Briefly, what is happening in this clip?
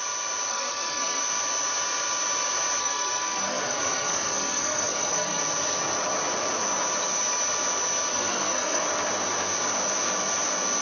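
Hafco HM-54GV milling machine running with a steady high whine while an end mill trims the edge of an aluminium block as the table is fed across.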